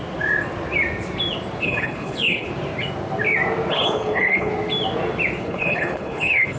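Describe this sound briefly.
Clay-colored thrush singing.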